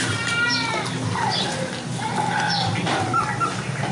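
Young puppies whining and squeaking while nursing from their mother: several short, high, meow-like calls, some falling in pitch.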